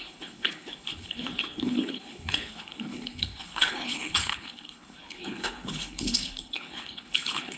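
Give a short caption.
Close-miked eating sounds: a mouthful of food being chewed with irregular wet mouth clicks and smacks, and fingers pressing and mixing rice on the plate.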